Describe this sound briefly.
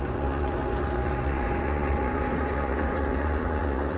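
Russian off-road truck driving under way, heard from its open cargo bed: a steady engine drone over a low rumble.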